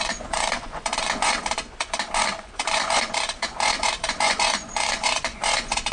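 A truck-mounted hose reel turning as the hose is pulled off it in repeated tugs. Each pull sets off a short burst of rapid clicking from the reel.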